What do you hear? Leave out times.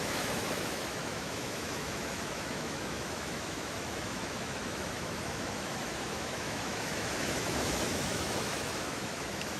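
Mediterranean waves breaking and washing up on a beach.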